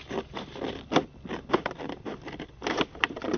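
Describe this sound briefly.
A thin clear plastic drink bottle being cut with a knife and handled, the plastic crinkling and crackling in quick irregular clicks and scrapes.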